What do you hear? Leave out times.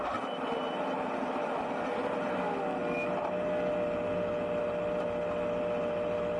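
Six-cylinder speedway sedan engine heard from inside the cockpit, running at low speed after the race.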